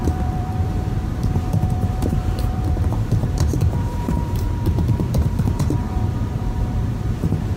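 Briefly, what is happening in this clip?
Typing on a keyboard: soft, irregular key clicks in short quick runs with brief pauses between them.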